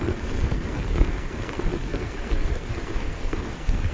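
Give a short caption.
Light rain falling steadily, with a low rumble underneath.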